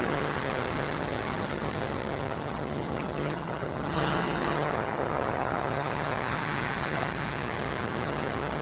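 Small sea waves washing over a flat rocky shore, with wind buffeting the microphone. The wash swells up about four seconds in.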